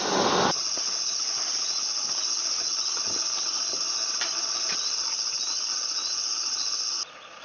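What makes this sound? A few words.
furnace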